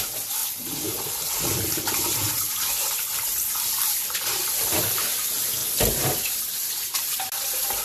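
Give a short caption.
Kitchen tap running hard into a glass bowl and strainer in a stainless-steel sink while a hand swishes salted seaweed stems in the water to rinse the salt off.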